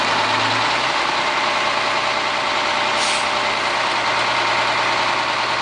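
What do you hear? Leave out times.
Diesel engine of a 1983 Peterbilt 348 concrete pump truck running steadily as the truck manoeuvres slowly, its low hum swelling and easing. A few brief sharp sounds cut in.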